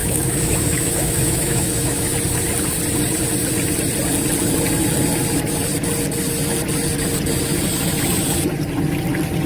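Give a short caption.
Water trickling and flowing steadily among the stream rocks, with a faint low hum.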